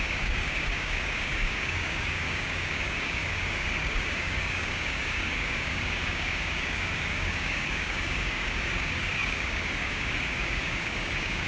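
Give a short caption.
Steady outdoor background hiss with a low rumble underneath, unchanging throughout, with no distinct events.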